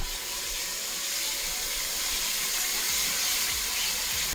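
Spicy chili paste sizzling as it fries in hot oil in a pot, stirred with a spoon, with a few knocks near the start. The steady sizzle cuts off suddenly just before the end.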